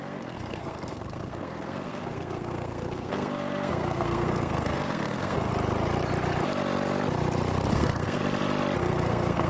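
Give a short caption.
Miniature model diesel-engine water pump running steadily, with water gushing from its outlet pipe.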